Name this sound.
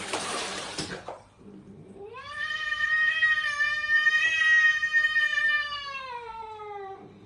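cat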